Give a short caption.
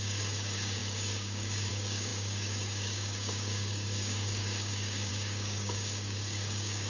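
Chopped tomatoes and green chillies sizzling in hot oil in a kadhai, stirred now and then with a wooden spatula, over a steady low hum.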